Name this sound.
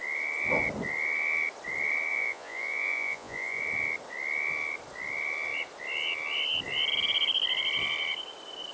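whistled call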